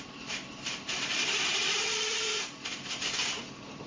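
A LEGO Technic car's electric motor, gear train and automatic friction clutch whirring and rubbing as the clutch takes up drive and the car moves off. A louder whir starts about a second in and lasts about a second and a half, with plastic clicks before and after it.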